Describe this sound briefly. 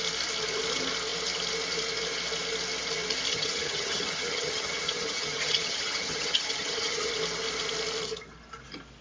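Bathroom sink tap running steadily, water pouring into the basin while a face is rinsed with a washcloth.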